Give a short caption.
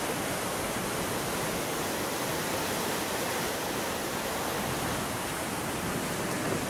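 Shallow river water rushing over a stony bed, a steady, loud rush.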